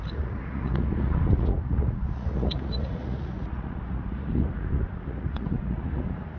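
Wind buffeting the microphone on an open golf green, a steady low rumble, with a few faint small clicks.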